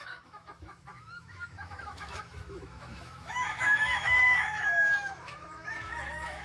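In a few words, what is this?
rooster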